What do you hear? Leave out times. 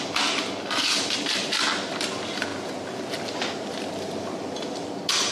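Scattered sharp clicks and knocks from a large bluefin tuna carcass being handled and cut on a wooden board.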